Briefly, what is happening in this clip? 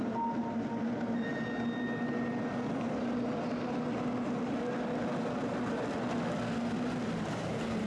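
Kyotei racing boats' two-stroke outboard engines running flat out together, a steady high drone.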